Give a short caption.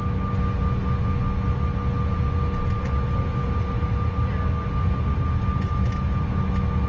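Cabin sound of a Mitsubishi CRJ900's rear-mounted GE CF34 turbofans at low thrust while taxiing: a loud, steady rumble with a constant whine and no spool-up.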